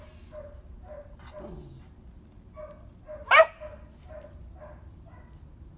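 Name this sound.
dog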